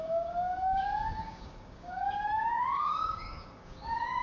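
A chimpanzee calling: three drawn-out calls, each rising in pitch, with short pauses between them.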